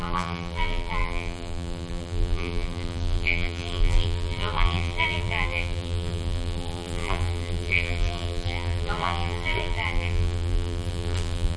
yokohama, subway entrance
In a staircase leading down to the subway. The sound of the moving staircases and a repeated signal plus automatic voice.
international city scapes - topographic field recordings and social ambiences
July 2011